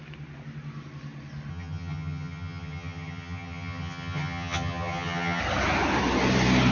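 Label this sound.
dog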